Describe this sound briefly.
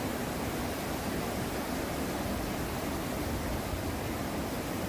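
Iguazu Falls, a large waterfall: a loud, steady rush of falling water that goes on without a break.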